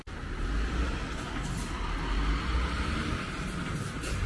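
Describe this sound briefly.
Road traffic on a city street.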